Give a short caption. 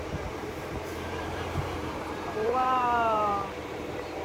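Riding aboard a tour bus: engine drone and road noise.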